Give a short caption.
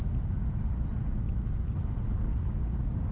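2022 Honda Grom's single-cylinder engine running at a steady pace while riding, with wind rushing over the microphone.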